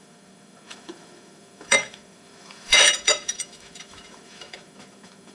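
Kitchenware clinking and knocking: a sharp knock about one and a half seconds in, a louder one a second later with another right after it, then a few light ticks.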